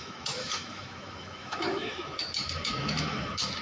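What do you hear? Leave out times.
Irregular sharp metallic clicks and ticks from a long wrench on the crankshaft bolt as an Audi A4 diesel engine is turned over by hand to check the new timing belt's marks. A faint steady high tone runs underneath.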